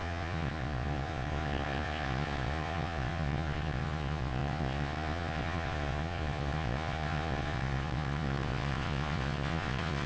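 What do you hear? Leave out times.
Ski-Doo Expedition SE snowmobile running steadily at trail-cruising speed, a loud continuous engine drone with small rises and falls in pitch as the throttle eases and opens, heard from the rider's seat.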